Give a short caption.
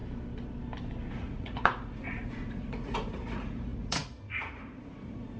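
Small objects being handled on a bathroom counter: scattered sharp clicks and light knocks, about four of them, with a few soft swishes. A steady low hum runs underneath.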